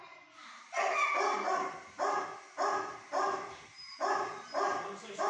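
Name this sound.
dog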